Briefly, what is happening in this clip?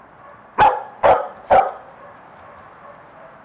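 Dog barking.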